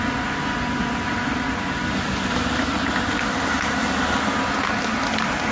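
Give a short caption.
Steady drone of construction-site machinery with a faint steady whine.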